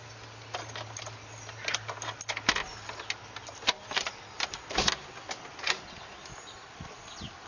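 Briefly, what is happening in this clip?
Keys jangling and a door latch clicking as a house door is unlocked and pushed open.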